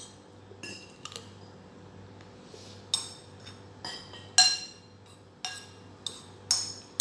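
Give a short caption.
A metal spoon clinking against a bowl as food is scooped up and eaten: about a dozen sharp, ringing clinks at irregular intervals.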